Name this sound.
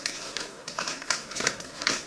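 paper bag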